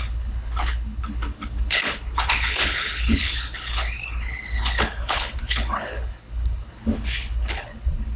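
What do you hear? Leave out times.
Playing cards being dealt one at a time onto a desk mat: a run of short, sharp clicks and slaps as each card comes off the deck and lands, with the deck being handled between them.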